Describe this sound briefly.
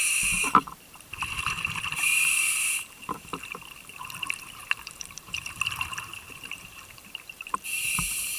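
Scuba regulator breathing, heard through an underwater camera housing.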